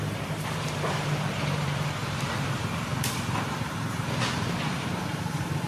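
Steady low rumble of a motor vehicle engine running close by, with a single sharp click about three seconds in.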